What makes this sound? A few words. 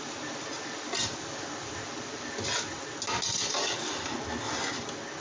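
stirring pot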